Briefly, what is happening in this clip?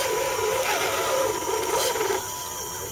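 Electric motors and gear drives of RC crawler trucks whining as they climb over rocks and roots, the pitch rising and falling with the throttle, with a few knocks of tyres and chassis on rock.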